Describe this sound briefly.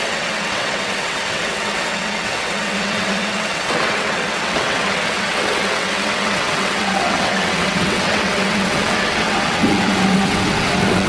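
Sawmill line of a Fimaksan Fi.120 tandem band saw and Fi.130 hydraulic log carriage running: a steady machine hum under loud hiss, the hum breaking off and coming back a few times.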